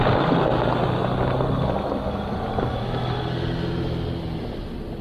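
Jeep Wrangler driving away over a gravel lot, its engine running steadily and fading as it moves off.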